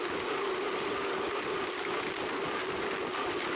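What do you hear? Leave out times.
Wind and tyre noise from a road bicycle rolling along a paved road, picked up by a camera mounted on the bike: a constant hum with scattered small clicks.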